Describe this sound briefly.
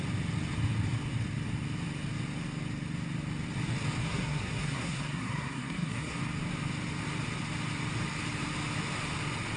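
Cruiser motorcycle engine running steadily while riding, under constant wind and road rush.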